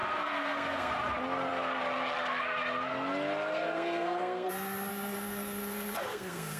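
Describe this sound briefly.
Nissan Skyline R34 GT-R's twin-turbo 2.6-litre inline-six on an aftermarket exhaust, driven hard on track: the engine note falls and rises several times as the driver lifts off and accelerates through corners.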